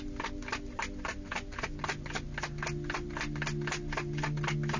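A deck of tarot cards being shuffled by hand: an even run of sharp card snaps, about five a second, with steady low tones underneath.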